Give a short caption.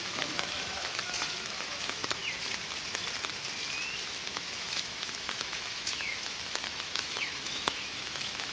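Light monsoon rain falling steadily, with a spray of small drop ticks throughout and a few short chirps now and then.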